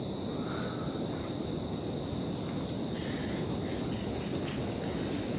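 Insects calling in a steady high-pitched drone over a low, even rushing background; a little past halfway, several louder, higher buzzing pulses come in quick succession for about two seconds.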